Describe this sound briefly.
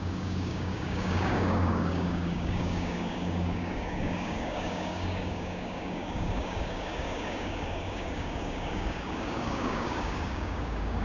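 Road traffic passing on a wet road, several vehicles swelling up and fading away one after another over a steady rushing hiss.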